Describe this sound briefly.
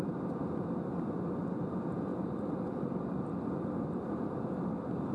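Steady cabin noise inside an Airbus A320-214 in climb: the drone of its CFM56-5B turbofans and the rush of air, heard from a window seat over the wing. It is loud and unchanging, with most of its weight low to mid in pitch.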